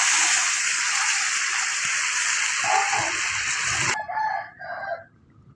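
Hot water poured into a kadai of fried chicken and potatoes, sizzling loudly as it hits the hot pan, then cut off suddenly about four seconds in. A few short animal calls follow.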